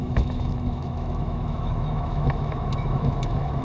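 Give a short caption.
Flight-deck noise of a Dassault Falcon 50EX business jet rolling out on the runway after landing.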